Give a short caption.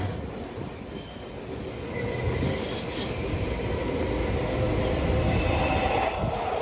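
Vancouver SkyTrain trains on the elevated guideway.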